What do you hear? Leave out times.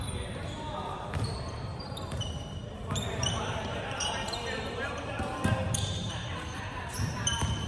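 Basketball dribbled and bouncing on a wooden gym floor in a game, with players' voices calling out, echoing in a large hall.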